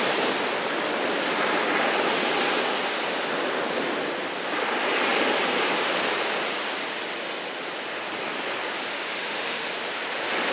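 Sea waves washing and churning, the sound swelling and easing every few seconds.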